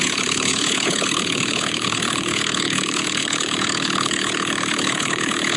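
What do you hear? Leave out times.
Engine of the towing vehicle running at a steady speed, with a steady hiss over it.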